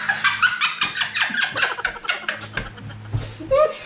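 People laughing hard: a high-pitched burst of quick, rapid laughter pulses that trails off into looser laughs and a short vocal cry near the end.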